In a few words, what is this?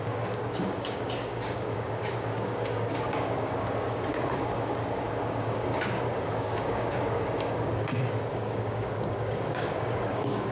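ladle and pot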